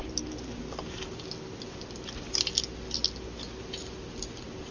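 Sulcata tortoise biting and chewing curly kale leaves: faint, crisp crunches and clicks of tearing leaf, bunched together about halfway through.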